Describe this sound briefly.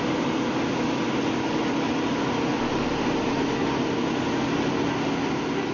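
A John Deere combine harvester runs and drives off as a dense mechanical din with a steady hum and whine.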